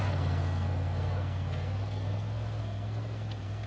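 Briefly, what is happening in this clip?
Jeep Grand Cherokee's engine pulling the SUV up a muddy, leaf-covered track, with its tyres churning through mud and leaves.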